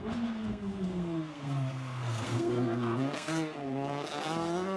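Rally car engine under hard driving: the revs fall about half a second in and hold low with quick rises and dips, then climb steadily near the end as it accelerates.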